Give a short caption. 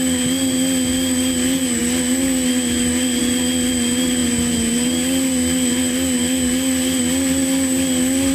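Quadcopter's electric motors and propellers whining steadily, heard close from the on-board camera, the pitch wavering slightly as it manoeuvres.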